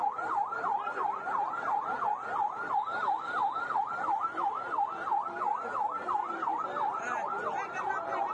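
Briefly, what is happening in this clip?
Police vehicle siren on a fast yelp.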